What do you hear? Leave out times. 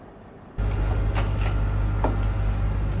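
Diesel truck engine idling steadily.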